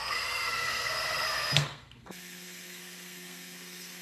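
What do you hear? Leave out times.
Cordless drill driving screws in two short whining runs.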